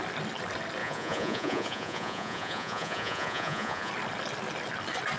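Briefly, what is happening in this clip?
Taro stalks simmering in sauce in a pan, a faint, steady bubbling with a few light clicks.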